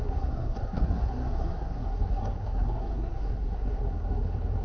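Motorcycle engine running steadily at low revs as the bike rolls slowly along.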